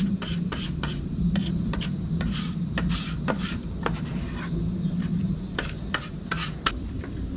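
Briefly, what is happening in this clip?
Body-filler spreader scraping putty off a mixing board and across a car body panel to lay on a thin skim coat.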